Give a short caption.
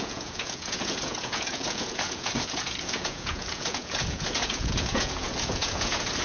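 Hail pelting a wooden deck and the ground around it.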